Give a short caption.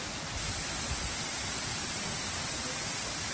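A waterfall pouring onto rocks: a steady, even rush of falling water.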